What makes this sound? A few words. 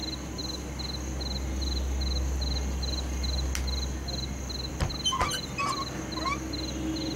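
cricket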